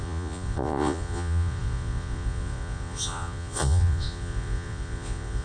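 Handling noises at a laptop desk: a few light clicks and taps and one heavy thunk about three and a half seconds in, over a low steady hum.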